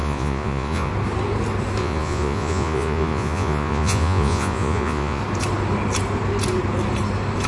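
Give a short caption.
Close-up chewing of crusty sesame-topped Turkish bread, with many scattered short crackly clicks from the crust and mouth, over a steady low hum.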